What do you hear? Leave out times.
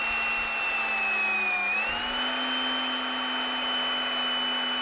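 Enerpac electric hydraulic pump motor starting abruptly and running steadily with a high whine, the advance button held while the relief valve is set to the target pressure.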